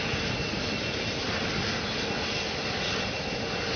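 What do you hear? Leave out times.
Steady jet engine noise on an aircraft carrier's flight deck: an even rushing sound that holds level throughout, with no sudden events.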